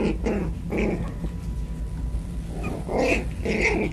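Havanese puppies playing together, with small growls and a few short high-pitched squeaks, the loudest of them about three to four seconds in.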